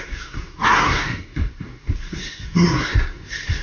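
A man's hard, fast breathing while sprinting on the spot doing high knees, with a loud gasping exhale about a second in. His feet land on a rug-covered wooden floor with short, dull, repeated thuds.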